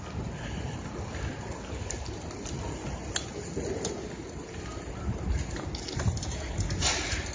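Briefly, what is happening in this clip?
Wind buffeting the microphone of a camera moving along on a bicycle.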